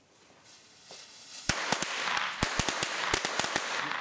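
A string of firecrackers going off: after a soft hiss, a loud rapid crackle of sharp pops starts about two seconds in and keeps going.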